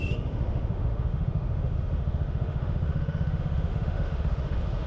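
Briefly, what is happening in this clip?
Motorcycle engine accelerating through the gears over steady wind and road rumble.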